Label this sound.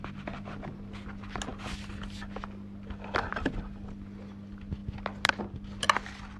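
handling noise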